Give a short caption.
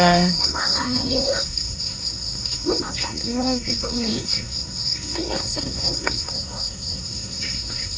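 A steady, high-pitched chorus of insects chirring, with faint voices talking now and then.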